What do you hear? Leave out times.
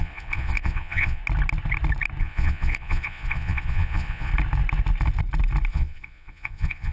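Mountain bike descending a rough dirt trail at speed: wind buffeting the microphone and a constant dense rattle and clatter of the bike and tyres over rocks and roots.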